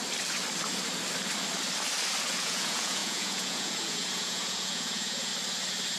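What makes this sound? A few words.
leaf rustling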